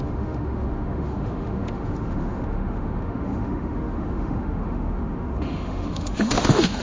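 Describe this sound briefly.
Water sloshing and gurgling at the riverbank as a hooked pike is handled in the shallows.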